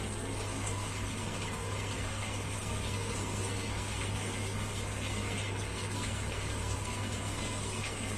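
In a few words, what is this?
washing machine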